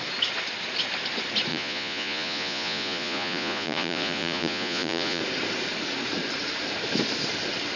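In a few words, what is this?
steam locomotive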